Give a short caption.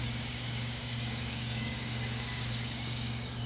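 A steady low hum throughout.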